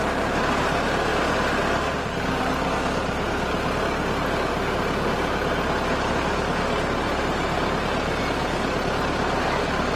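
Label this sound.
tractor engine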